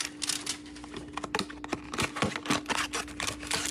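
Hands opening a cardboard trading-card hanger box and pulling the stack of cards out: a run of sharp, irregular clicks and snaps of card stock and cardboard, over a faint steady hum.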